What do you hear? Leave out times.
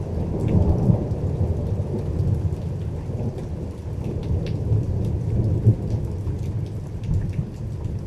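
Rolling thunder rumbling over steady rain, with scattered raindrop ticks.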